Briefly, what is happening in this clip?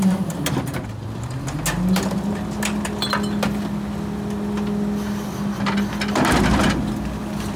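Garbage truck's engine held at a steady speed, dropping and climbing back up a few times. Loud clattering and banging bursts from the collection equipment come several times.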